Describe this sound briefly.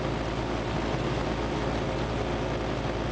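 Single-engine light aircraft's piston engine and propeller running steadily in cruise flight, heard from inside the cockpit as an even drone with a few held tones.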